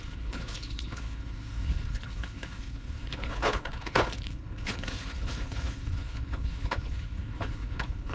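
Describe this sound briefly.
Wind buffeting the microphone, with scattered knocks and clatter as a heavy outboard sailboat rudder is carried and lifted toward its stern fittings.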